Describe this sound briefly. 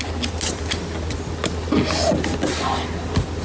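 A sheet of paper being folded and creased by fingertips against a tabletop: scattered small taps and crinkles, with a low steady hum underneath.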